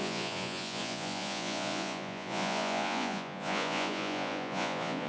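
Monster truck engine revving hard, its pitch rising and falling as the truck accelerates and launches over a row of crushed cars.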